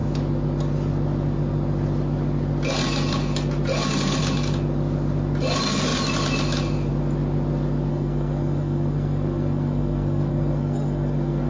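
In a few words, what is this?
sewing machine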